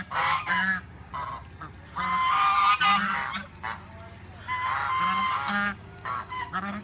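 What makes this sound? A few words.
animals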